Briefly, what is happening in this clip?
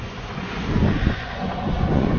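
Wind buffeting the microphone as a low, uneven rumble.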